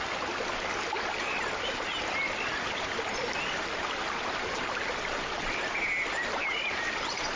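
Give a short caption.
Steady rush of flowing water, like a stream, with scattered short bird chirps over it.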